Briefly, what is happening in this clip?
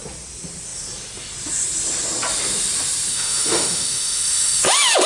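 Small high-speed grinder cutting channels into a worn transmission axle bushing to weaken it for removal.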